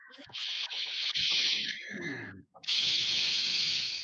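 Loud scratchy rubbing noise on an open video-call microphone, in two stretches with a brief gap between, the first about two seconds long and the second a second and a half.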